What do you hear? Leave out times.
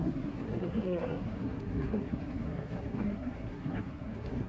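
Indistinct chatter of people walking past close by, over a steady low background noise.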